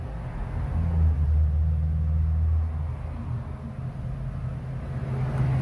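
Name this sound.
vehicle engine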